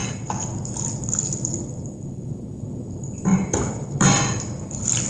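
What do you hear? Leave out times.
Asam laksa broth being scooped with a ladle and poured over noodles in a bowl: faint pours and splashes of liquid. A few short knocks come with them.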